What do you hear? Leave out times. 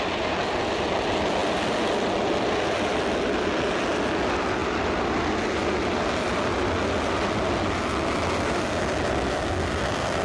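Rockwell B-1B Lancer's four General Electric F101 afterburning turbofans running at full afterburner on the takeoff run.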